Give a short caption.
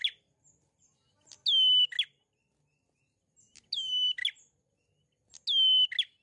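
Caged prenjak klawu, a small grey songbird with a rufous head, calling loudly.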